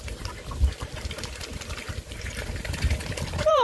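Mute swans feeding at the water's edge, their bills dabbling in the shallow water with faint, rapid splashing over a low rumble.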